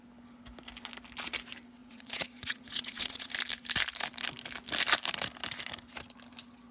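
A foil wax pack of 1991 Studio baseball cards being torn open and crinkled by hand: a run of sharp crackles from about half a second in, easing off near the end, over a faint steady hum.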